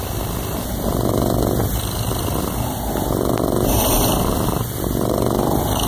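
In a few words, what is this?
cat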